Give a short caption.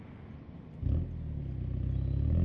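Peugeot 308 GTi's 1.6 turbo four-cylinder engine and exhaust on the move.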